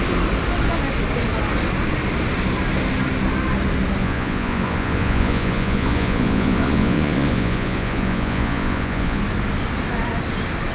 walking in the Tianxiang Rd., from Minquan W. Rd., From the intersection into the small roadway Traffic Sound, Binaural recordings, Zoom H4n+ Soundman OKM II